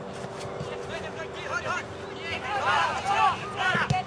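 Voices of footballers and onlookers shouting and calling across the ground, unintelligible, coming thicker and louder from about halfway in, over a steady faint hum.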